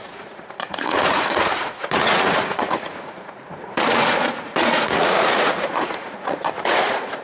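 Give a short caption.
Fireworks display: aerial shells bursting one after another in quick succession, the bangs trailing off in crackling from glitter stars.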